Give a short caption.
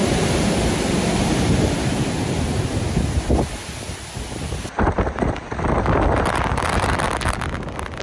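Hurricane wind and heavy rain lashing a city street, the gusts swelling and easing, with wind buffeting the microphone in low rumbles.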